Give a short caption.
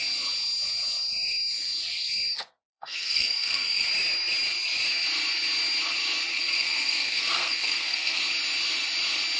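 Cordless drill at full speed driving a wire wheel brush against the dryer's metal rim, scrubbing off old door felt and rubbery glue.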